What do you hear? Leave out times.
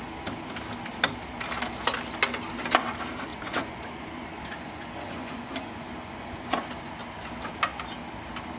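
Clicks, knocks and rattles of hands working inside a Dell 2400 desktop case: ribbon-cable and power connectors being pulled off the hard drive and the drive in its metal bracket being slid out, over a steady low hum.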